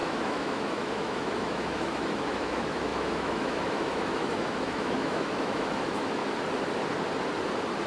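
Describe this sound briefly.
Steady, even hiss of background noise with no distinct events; the hand-rolling of the grape leaves makes no audible sound above it.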